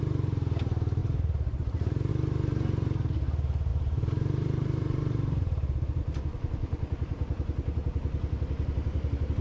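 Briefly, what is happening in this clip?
Motorcycle engine running while riding, its pitch rising and falling with the throttle over a strong low rumble.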